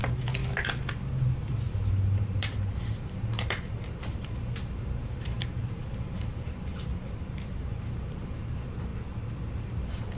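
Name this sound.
card holder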